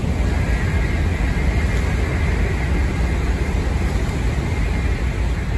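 N700S Shinkansen train passing at speed: a loud, steady rush of wheel and air noise over a deep rumble, easing off near the end as the train moves away.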